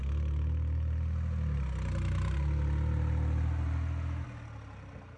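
New Holland 3630 tractor's diesel engine running steadily. Its sound drops off about three-quarters of the way through and fades away.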